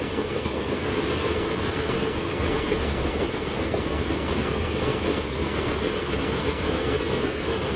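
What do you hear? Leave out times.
Freight train of covered hopper cars rolling past at steady speed. Loud, continuous rumble of steel wheels on rail, with scattered sharp clicks as wheels cross rail joints.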